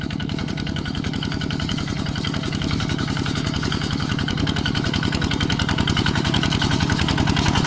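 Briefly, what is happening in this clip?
Kubota ZT140 single-cylinder diesel engine on a two-wheel walking tractor, running steadily with an even, fast firing beat as the tractor's cage wheels work through a flooded rice paddy.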